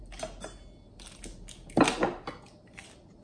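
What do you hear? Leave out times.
Small stainless steel tumblers clinking and knocking on a plate as frozen ice-cream-filled wrappers are pulled out of them: a scattering of sharp knocks.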